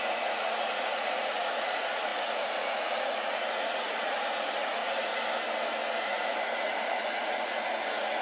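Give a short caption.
Handheld hair dryer running steadily on a loud, even blow.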